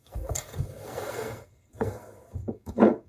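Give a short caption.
Metal spoon stirring a seasoning sauce in a ceramic bowl, with scattered light clinks and taps.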